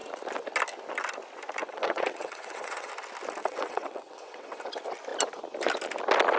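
Steel C-clamps being fitted onto a pickup's bed rail and screwed tight by their T-handles: scattered clicks, clinks and scraping knocks of metal handling, with a busier run of knocks near the end.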